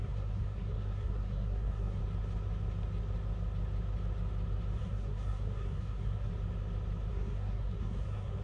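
International school bus's diesel engine idling steadily.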